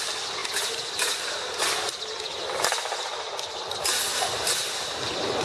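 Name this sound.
impacts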